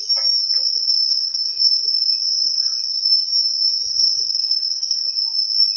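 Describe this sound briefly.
Steady high-pitched trill of night insects, unbroken throughout.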